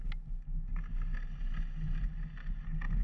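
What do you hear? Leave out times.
Steady low rumble of wind and motion noise on a moving camera travelling along a paved path.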